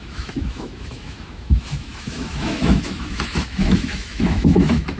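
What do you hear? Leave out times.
Rummaging through a clothes closet.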